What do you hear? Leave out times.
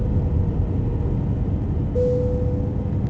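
Airliner cabin noise on approach: a steady low rumble of engines and airflow.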